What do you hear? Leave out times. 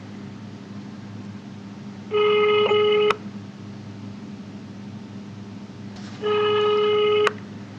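Telephone ringback tone, the ringing a caller hears while waiting for the other end to answer.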